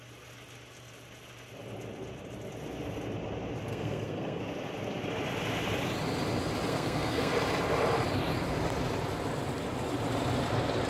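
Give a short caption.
Automatic car wash water jets spraying over the car, heard from inside the cabin: a steady rush of water on the windshield and body.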